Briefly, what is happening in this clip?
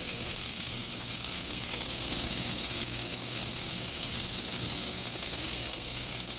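Bacon-wrapped sandwich sizzling in a frying pan of bacon grease, held on its edge with tongs to brown the bacon.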